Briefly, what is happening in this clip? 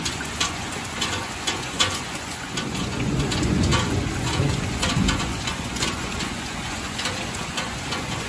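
Steady rain at night.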